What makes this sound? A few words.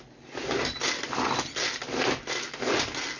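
food chopper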